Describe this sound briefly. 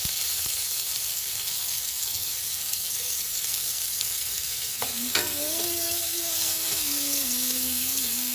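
Sliced onion, garlic and tomato sizzling in hot oil in a metal pan, with a spoon stirring and clicking against the pan.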